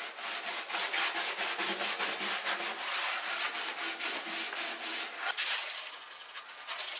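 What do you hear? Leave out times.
A paintbrush scratching over wood in quick repeated strokes as a finish is brushed on.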